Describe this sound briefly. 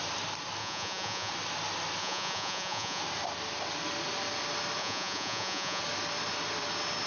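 A puppy chewing a raw chicken neck, with scattered faint clicks and crunches, over a loud steady rushing noise like a running appliance.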